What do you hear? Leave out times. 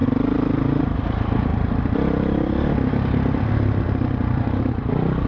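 Dirt bike engine pulling along a rough trail, its pitch rising and falling as the throttle opens and closes, with clatter and a few sharp knocks as the bike goes over bumps.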